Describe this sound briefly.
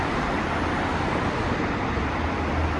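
Steady road traffic noise.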